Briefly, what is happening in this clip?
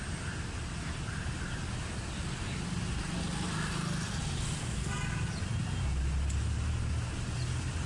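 Street traffic: engines of passing road vehicles running steadily.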